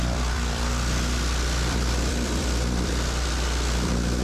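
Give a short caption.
Gas pressure washer engine running steadily with the hiss of its water spray.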